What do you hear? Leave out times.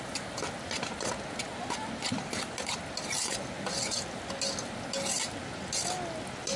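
A spoon stirring and scraping food frying in a large aluminium pot over a portable gas burner, with irregular clicks against the pot and sizzling throughout.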